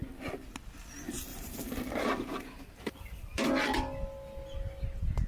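Long metal ladle scraping and knocking against a large aluminium cooking pot while cooked chicken biryani rice is turned over. One louder clank about three and a half seconds in leaves the metal ringing for a second or two, with a low rumble underneath.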